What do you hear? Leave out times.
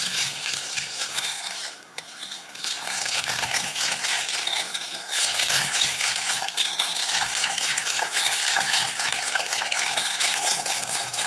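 Wire whisk beating butter and sugar in a glass bowl, creaming them until pale: rapid scraping with the wires clinking against the glass.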